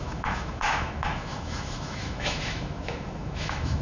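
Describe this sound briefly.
Chalk writing on a blackboard: irregular taps and short scratchy strokes as letters are written, faint throughout.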